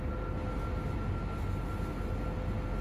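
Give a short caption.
Cabin noise of an Airbus A321neo in flight, heard from a window seat beside its Pratt & Whitney PW1100G geared turbofan: a steady, deep rushing drone of engine and airflow, with two faint steady hums on top, one mid-pitched and one higher.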